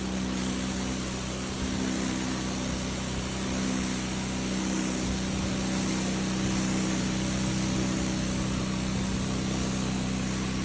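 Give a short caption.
Pressure washer running steadily: a constant machine drone from its motor and pump, with the hiss of the high-pressure jet from the lance striking wet asphalt.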